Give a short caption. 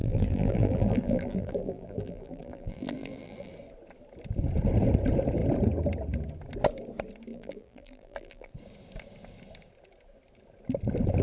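Scuba diver breathing through a regulator underwater, heard through the GoPro's housing.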